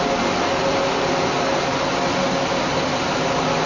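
Steady machine hum with a few faint steady tones, from a powered-up FEMCO HL-35 slant-bed CNC lathe running idle.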